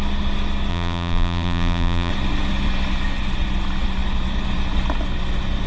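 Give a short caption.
Volkswagen Fusca (Beetle) air-cooled flat-four engine running at a steady highway cruising speed, heard from inside the cabin, its drone holding an even pitch over road and wind rush.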